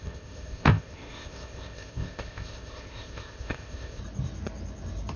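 Wooden rolling pin rolling out a stuffed paratha on a rolling board: soft rubbing with one sharp knock about a second in and a few fainter taps after it.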